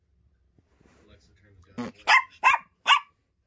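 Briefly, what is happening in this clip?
Small Yorkshire terrier barking.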